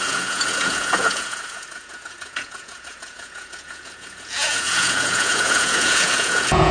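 A van stuck in mud revving its engine, with the rear wheel spinning and throwing mud as it is towed out. It eases off for a couple of seconds, then revs up again about four and a half seconds in. Just before the end it cuts to a steady, lower engine drone.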